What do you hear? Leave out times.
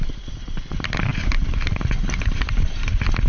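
Mountain bike ridden fast over a bumpy grass and dirt trail: continuous rattling and clicking from the bike over the rough ground, with a low wind rumble on the rider's camera microphone.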